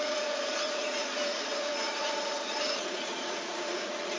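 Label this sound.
machinery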